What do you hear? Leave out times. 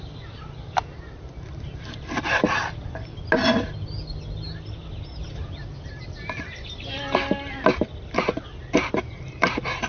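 Chef's knife cutting lamb heart on a wooden chopping board. A few separate sharp knocks of the blade on the board.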